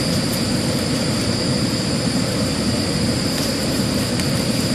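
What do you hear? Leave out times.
Steady high-pitched insect chorus. Occasional soft knocks and rustles come from fruits being picked out of dry leaf litter and dropped into a woven bamboo basket.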